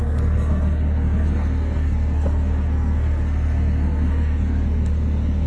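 Diesel engine of a JCB 3CX backhoe loader running steadily at a constant, even speed.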